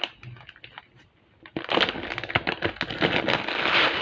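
Clear plastic bag of glass seed beads being handled and opened: a few light clicks, a short lull, then steady crinkling of the plastic with the beads shifting inside from about two seconds in.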